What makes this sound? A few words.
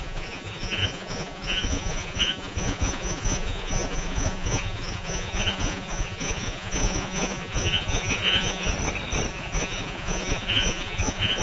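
cricket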